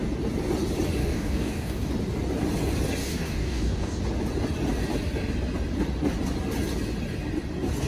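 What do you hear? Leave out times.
Freight train cars rolling past: a steady rumble of steel wheels on the rails, with repeated clicks and clacks from the trucks passing over the track.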